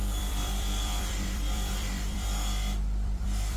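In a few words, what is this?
bench grinder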